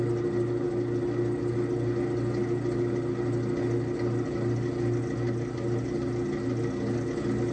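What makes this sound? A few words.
drill press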